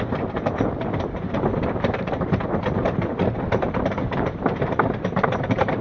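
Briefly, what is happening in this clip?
Mighty Canadian Minebuster wooden roller coaster train climbing the chain lift hill: a rapid, steady clacking of the anti-rollback dogs over the ratchet strip, with the lift chain rattling.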